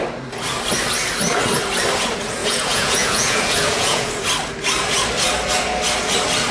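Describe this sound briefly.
Several small electric radio-controlled cars driving on a carpet track: their motors whine, rising and falling in pitch as they speed up and slow down, mixed with squealing from the tyres.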